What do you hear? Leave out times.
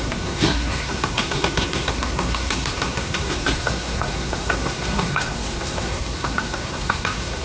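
Wooden chopsticks and spatula clinking against a small ceramic bowl as dried red chilies and nuts are pushed off it onto a hot iron pan of stir-fried chicken: a long run of quick, light clinks.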